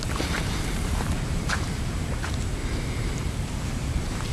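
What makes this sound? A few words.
whispering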